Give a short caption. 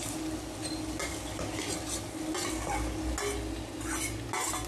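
Garlic, onion and minced meat sizzling in oil in a rice cooker's nonstick inner pot while a wooden spatula stirs and scrapes, with scattered clicks.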